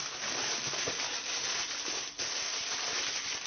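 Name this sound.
aluminium foil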